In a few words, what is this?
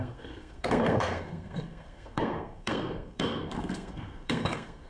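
hammer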